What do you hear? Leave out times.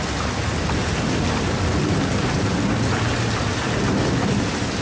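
Steady rain falling.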